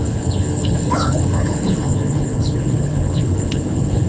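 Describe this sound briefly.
Rural outdoor ambience: small birds calling in short, scattered, falling chirps over a steady high insect drone.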